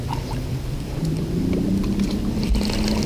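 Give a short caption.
Low, steady hum of a bow-mounted electric trolling motor.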